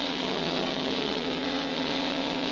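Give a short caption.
Race car engines running and revving, their pitch rising and falling several times.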